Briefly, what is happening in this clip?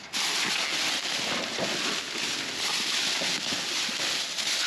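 Clear plastic trash bags crinkling and rustling as gloved hands grab and shift them.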